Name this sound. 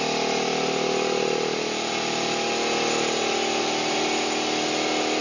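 air compressor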